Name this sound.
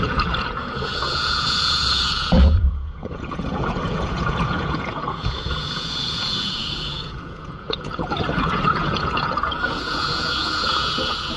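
scuba regulator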